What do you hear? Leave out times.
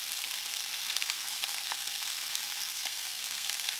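Oil sizzling gently in a frying pan with anchovies and chili flakes, with a few light utensil clicks.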